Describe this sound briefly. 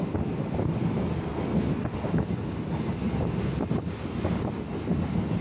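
ICF-built Medha electric multiple unit (EMU) local train running, a steady rumble of wheels on rail with wind on the microphone. A few sharp clicks are spread through it.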